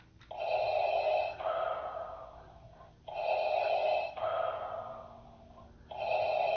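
Darth Vader's mechanical respirator breathing: three slow, hissing breaths, each an inhale followed by an exhale, starting about every three seconds.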